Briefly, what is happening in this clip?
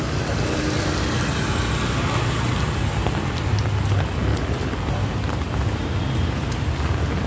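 Busy street ambience dominated by motorbike and car traffic: a steady low engine rumble under a constant hiss.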